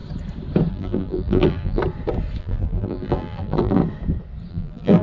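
PVC plumbing fittings being handled and screwed onto a plastic rain barrel's bulkhead tee: a run of plastic clicks and knocks with a few short squeaks, the loudest knock and squeak about five seconds in.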